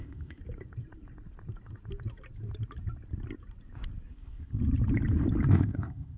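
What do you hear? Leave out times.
Scuba diver breathing through a regulator underwater.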